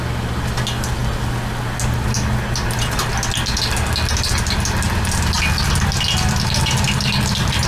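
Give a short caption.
Potato sticks deep-frying in hot oil in a saucepan.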